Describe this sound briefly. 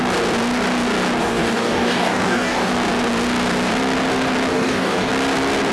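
Traxxas On-Board Audio speaker on a Traxxas Slash 2WD RC truck playing a simulated V8 engine note, heard from a camera mounted on the truck over a broad rushing noise. The note holds steady for most of the stretch.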